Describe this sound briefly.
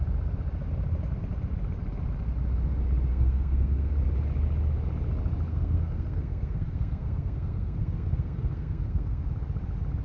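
Motorcycle riding along at road speed, with wind buffeting the helmet- or bike-mounted action camera's microphone: a steady low rumble that swells louder a couple of times.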